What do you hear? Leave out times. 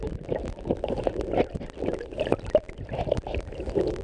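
Rushing stream water heard from underwater.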